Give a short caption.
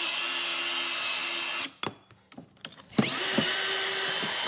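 Milwaukee M18 FUEL cordless pipe threader motor running with a steady whine as its die head cuts threads on a steel pipe.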